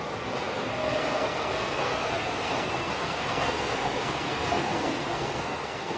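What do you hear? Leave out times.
A Tokyo Metro 16000 series electric train pulling out of a station and accelerating. The motors' whine rises steadily in pitch over the rumble of the wheels on the rails.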